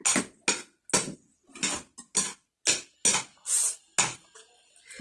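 Close-miked eating sounds of a person chewing instant noodles: wet mouth clicks and smacks about twice a second, with a short slurp near the end.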